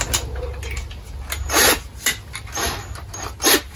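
A few irregular clicks and short scraping rattles of handling a cordless drill as the drill bit is changed in its chuck. The drill motor is not running.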